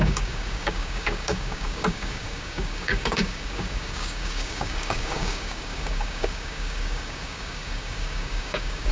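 Scattered light knocks and clicks of handling things in a small wooden room: a plastic bottle set down on a wooden desktop at the start, then a small hard case picked up and handled, with a sharp click near the end.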